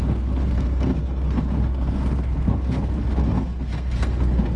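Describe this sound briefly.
A vehicle driving at steady speed, with a continuous low engine and road rumble, wind noise and many small scattered knocks and rattles.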